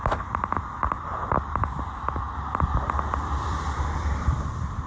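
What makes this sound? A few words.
road traffic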